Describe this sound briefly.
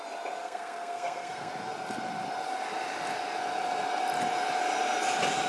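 Electric locomotive drawing nearer with a steady whine from its motors, slowly growing louder, over the noise of the train running through snow on the track.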